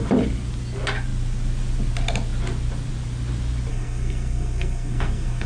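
Small clicks and taps as the joystick and an offset Phillips screwdriver are handled on a tabletop: two sharper clicks right at the start, then a few scattered light ticks. A steady low hum runs underneath.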